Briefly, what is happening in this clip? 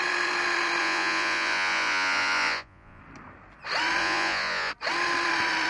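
Handheld electric drill boring a hole through a metal trigger piece.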